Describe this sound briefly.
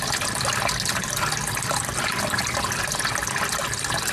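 Running water of a small spring-fed river, a steady rushing hiss with fine crackle and no break.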